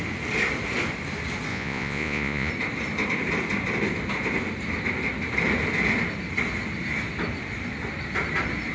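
Freight wagons of a grain train rolling past at speed: a steady rumble with a high ringing whine from the wheels, broken by irregular clacks over the rail joints.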